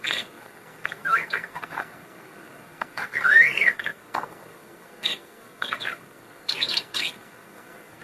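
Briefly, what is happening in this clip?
Budgerigar chirping and chattering in short, irregular bursts.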